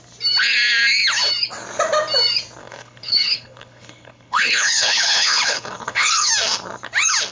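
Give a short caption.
African grey parrot squawking, a string of loud harsh calls, several falling in pitch.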